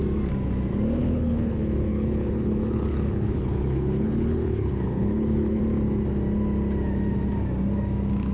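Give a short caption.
Can-Am Renegade 800 ATV's V-twin engine running under steady throttle, its pitch dipping and picking up again several times as the throttle is eased off and reapplied.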